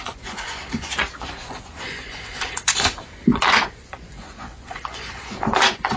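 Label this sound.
paper pages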